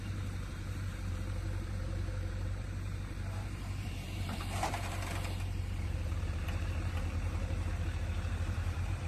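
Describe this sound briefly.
Diesel engines of a JCB backhoe loader and a mud-stuck 4WD tractor running steadily.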